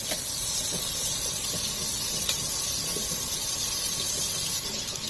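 Kitchen faucet running steadily into a stainless steel sink, the stream splashing over radishes and their leafy greens as they are rinsed by hand.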